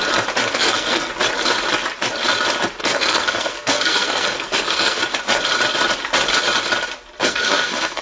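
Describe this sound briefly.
Breville Fresh & Furious blender running its auto pulse ice-crush program, ice cubes clattering and being crushed against the jug in rapid repeated pulses.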